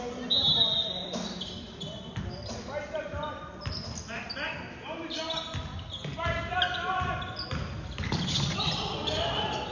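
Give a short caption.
Basketball game in a large gym: a ball bouncing on the hardwood court, several short high sneaker squeaks, and players and spectators shouting, with the sound echoing in the hall.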